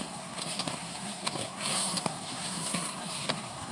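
Footsteps on a dirt trail through tall grass, uneven scuffs and light clicks, with rustling as the walker moves through the grass.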